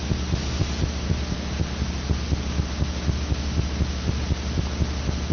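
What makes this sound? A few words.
electrical hum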